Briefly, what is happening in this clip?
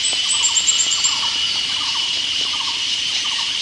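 Forest insects, such as crickets or cicadas, shrilling steadily at a high pitch.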